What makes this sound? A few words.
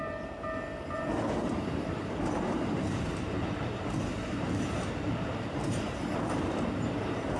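train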